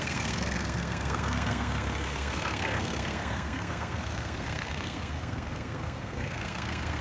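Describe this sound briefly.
Several rental go-karts lapping the track, their small engines droning and changing pitch as they brake and accelerate.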